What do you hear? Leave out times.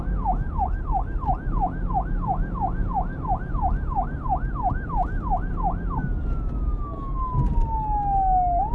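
Emergency-vehicle siren alternating between a slow wail and a fast yelp, over a low rumble.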